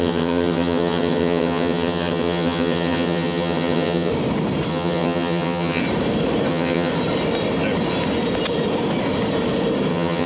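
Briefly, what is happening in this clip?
Freight train passing at a grade crossing: a loud, steady rumble of freight cars rolling on the rails, with clickety-clack of the wheels over the rail joints.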